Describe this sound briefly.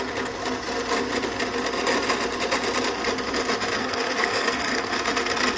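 Drill press running steadily while a 3/8-inch Forstner bit cuts epoxy potting out of a BMW motorcycle tire-pressure sensor pushed up against it by hand.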